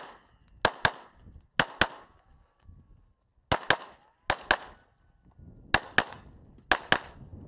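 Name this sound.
pistol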